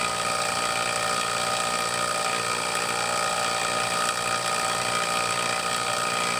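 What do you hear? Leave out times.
HVAC vacuum pump running steadily as it evacuates an air-conditioning system, pulling the system's vacuum slowly down through about 800 microns.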